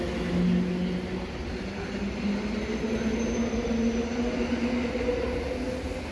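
SKM electric multiple unit pulling out of the platform and gathering speed: a rumble of wheels on the rails with a whine from the electric drive that rises in pitch as it accelerates.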